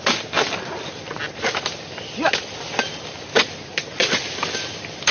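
A steel harvesting blade on a long pole chopping into the tough base of an oil palm's fronds. About a dozen sharp, uneven strikes come at roughly one to two a second.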